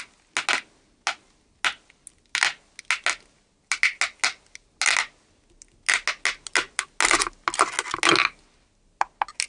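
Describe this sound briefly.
Velcro discs joining toy play-food pieces being pried apart with a knife: a run of short crackling rips and clicks, with about five louder, longer rips.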